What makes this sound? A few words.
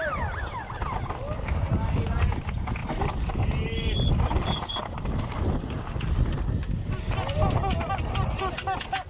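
crowd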